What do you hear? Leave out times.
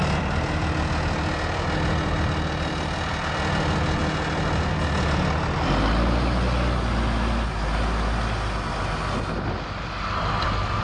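1993 International 4900 dump truck's diesel engine idling steadily.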